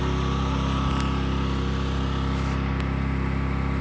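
Gasoline generator engine running steadily, a constant hum, supplying backup power during a mains outage.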